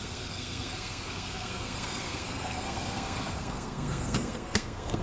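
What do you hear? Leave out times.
A motor vehicle engine running steadily.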